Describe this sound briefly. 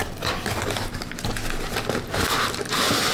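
Cardboard mailing box being opened by hand: the flap and packing tape scraping and crackling in short bursts.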